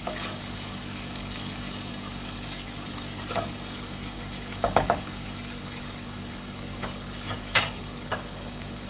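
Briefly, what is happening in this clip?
Chopped mixed vegetables sizzling steadily in a little oil in a wok as they are sautéed to soften, with a spatula scraping and knocking against the pan every so often while stirring.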